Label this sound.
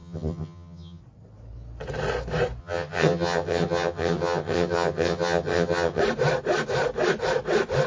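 handsaw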